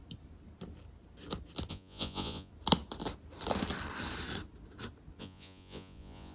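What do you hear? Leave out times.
Smartphone retail box and its packaging being handled and opened.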